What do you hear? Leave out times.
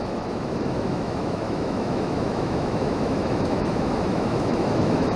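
Steady rushing of a swollen mountain river running high and fast, slowly growing louder.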